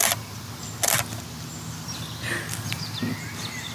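A DSLR camera's shutter firing in a rapid burst that ends about a third of a second in, then a second short burst about a second in. Fired repeatedly just to fire, so the model gets used to the sound of the release. Quiet ambience with a few faint bird chirps follows.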